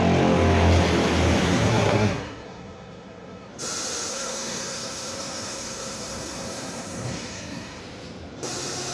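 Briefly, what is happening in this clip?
Mexico City Metro Line 4 rubber-tyred train's running sound.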